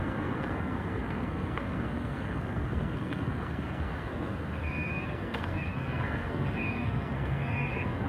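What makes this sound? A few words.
crossing signal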